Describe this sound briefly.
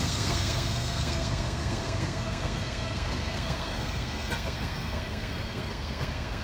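Freight train passing.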